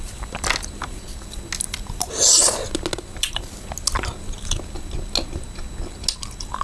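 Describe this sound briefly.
Close-miked biting and chewing of frozen sugar-ice sticks: irregular sharp, brittle cracks and crunches, with a few denser bursts of crunching.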